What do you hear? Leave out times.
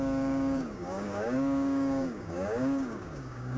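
Polaris RMK snowmobile's two-stroke engine revving up and down again and again as the throttle is worked to climb through deep snow.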